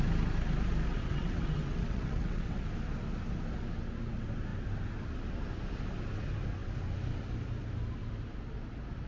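City street traffic: steady engine and tyre noise from passing vehicles, loudest at the start and slowly fading as a nearby vehicle moves away.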